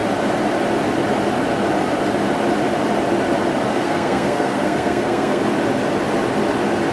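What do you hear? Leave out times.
Steady, unchanging drone of hum and hiss, like a machine running continuously, with no change in level or pitch.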